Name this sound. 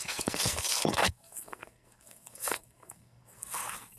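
footsteps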